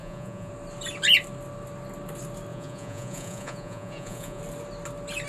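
Small cage birds calling: one loud, brief high-pitched chirp about a second in, then fainter chirps near the end, over a steady low hum.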